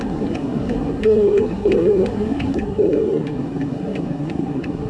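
Mobile phone call ringing out: three short beeps of one steady tone, the first two close together, the ringback tone heard while waiting for the call to be answered. Under it the steady hum of the idling car and a light ticking about three times a second.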